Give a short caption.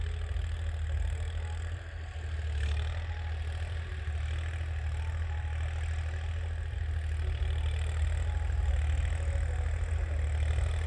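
New Holland 3037 tractor's diesel engine running steadily in the distance as it pulls a tiller across the field.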